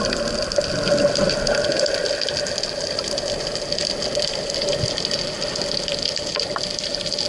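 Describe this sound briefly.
Underwater sound picked up by a diver's camera.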